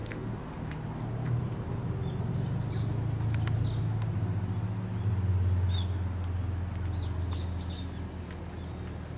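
Small birds chirping in short, high calls, one cluster about three seconds in and another around six to eight seconds, over a steady low hum. A couple of sharp clicks come about three and a half seconds in.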